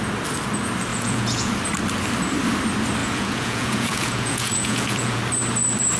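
Green bramble (blackberry) stems rustling and creaking as they are bent over one another by hand, with sharp clicks about two, four and just under five seconds in. A steady low hum runs underneath.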